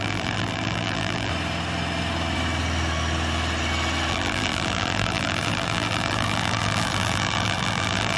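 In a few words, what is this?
tractor engine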